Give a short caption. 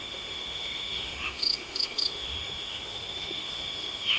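Night chorus of crickets and frogs.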